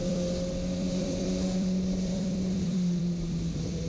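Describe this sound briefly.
Kawasaki Ninja ZX-6R inline-four sport bike running through an Akrapovic exhaust under way, its engine note slowly falling.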